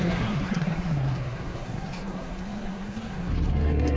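Low, steady rumble of a car in a film soundtrack, with a deeper, louder rumble coming in near the end.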